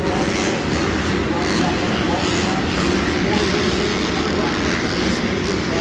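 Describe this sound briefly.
Supercross dirt bikes racing on the track, their engines revving and echoing around an indoor stadium in a steady loud din.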